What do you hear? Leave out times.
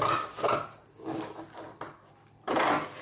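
Large dressmaking shears cutting through a folded sheet of paper pattern.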